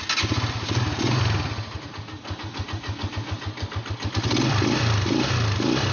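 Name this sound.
motorcycle engine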